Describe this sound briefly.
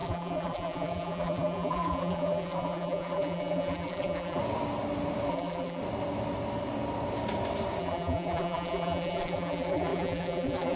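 MTR Tung Chung line A-Train running at speed, heard from inside the passenger car.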